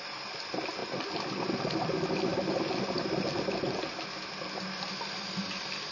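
A scuba diver's exhaled bubbles, heard underwater: a bubbling rush starts about half a second in and lasts about three seconds, over a steady underwater hiss.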